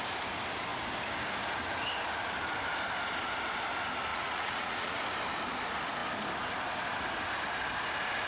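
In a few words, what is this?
freight train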